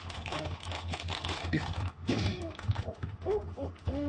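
Computer keyboard typing: a quick, irregular run of keystroke clicks as an email address is typed.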